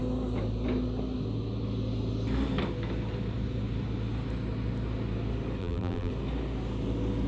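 Volvo crawler excavator's diesel engine running steadily while the hydraulic arm digs and lifts a bucket of earth. A few short knocks sound over it, the loudest a little under three seconds in.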